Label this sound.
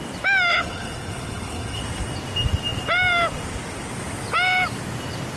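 magpie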